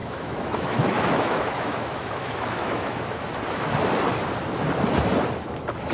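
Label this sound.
ocean waves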